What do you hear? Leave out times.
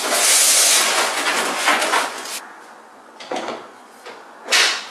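Plastic and foam packaging rubbing and sliding as a widescreen monitor is unpacked and its stand fitted: two long rubbing swishes.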